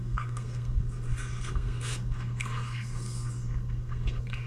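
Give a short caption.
Wet clicks and smacks of a mouth working a hard lollipop held between the lips, scattered irregularly, over a steady low hum.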